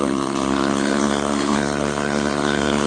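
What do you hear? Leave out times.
Bensen gyrocopter's McCulloch two-stroke flat-four engine with custom mufflers, driving the pusher propeller.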